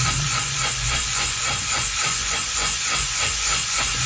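Wet sanding by hand: a small plastic model lifeboat part rubbed in circles on a wet 800-grit sanding disc, giving a steady hissing scrape.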